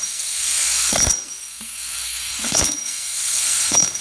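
Hammer striking a long steel chisel four times, about a second and a half apart, each blow ringing briefly, as the chisel breaks through the concrete skim coat and the inspection cap of a pipe form set in the floor.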